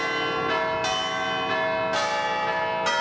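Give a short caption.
Concert of eight tuned church bells in C, cast by Pasquale Mazzola in 1879, struck in quick succession to play a tune.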